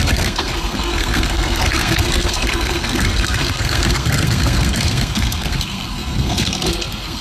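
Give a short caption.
Cervelo Aspero gravel bike on 650b wheels with 47c tyres coasting down a dirt singletrack: the tyres rolling over dirt and roots, with frequent clicks and rattles from the bike. A heavy low rumble of wind runs under it.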